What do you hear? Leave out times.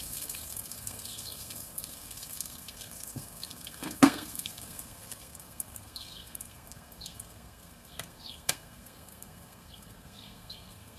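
Liquid poured from a plastic bucket over a costumed head, splashing onto the fur suit and the ground.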